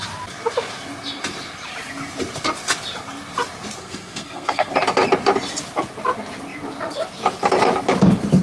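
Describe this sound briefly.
Hens clucking.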